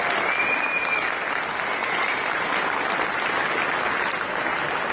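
Audience applauding: many hands clapping steadily, with a brief high-pitched tone above the clapping about half a second in.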